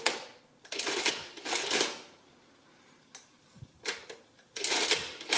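Olivetti Summa 15 mechanical adding machine being worked: a few number-key clicks, then the hand lever pulled and let back with two long mechanical rasps as the mechanism cycles and prints. A few clicks come just after three and a half seconds in, then another two-stroke lever cycle near the end.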